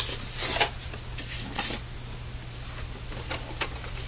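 Soft scraping and rustling as a tin of Prismacolor Premier colored pencils is picked up and handled. There are a few short strokes in the first two seconds and fainter ones near the end.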